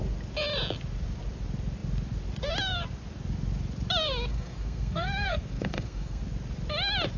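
Newborn Ocicat kittens mewing: about seven short, high, faint mews, each rising then falling in pitch, a second or so apart, over a low steady rumble.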